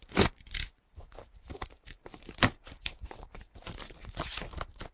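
Cardboard shipping box being cut and torn open at its end: the knife slicing packing tape and the flaps tearing, with irregular rasping scrapes and a sharp crack about two and a half seconds in.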